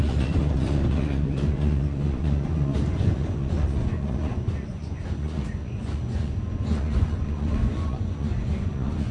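Inside an R46 subway car running at speed: a steady low rumble with irregular clicks of the wheels over rail joints, and a faint high steady whine from about halfway through.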